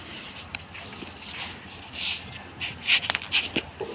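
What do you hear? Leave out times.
Two men grappling on concrete: irregular scuffing and rustling of clothing and bodies against the ground.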